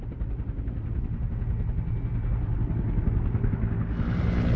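Helicopter in flight: a steady low drone of rotor and engine that grows louder and fuller about three and a half seconds in.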